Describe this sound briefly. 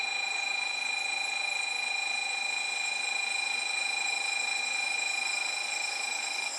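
N700-series Shinkansen trainset rolling past slowly as it accelerates away.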